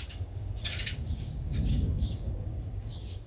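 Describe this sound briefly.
Small songbirds chirping: many short, high chirps scattered throughout.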